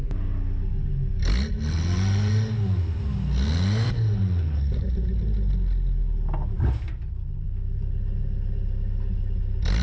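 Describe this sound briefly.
Toyota pickup's engine, heard close by the tailpipe, revving up and falling back several times as the rear tyre spins in deep snow, the truck stuck and trying to pull out.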